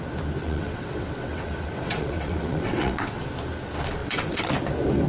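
Several light clicks and taps at irregular intervals over a low steady hum.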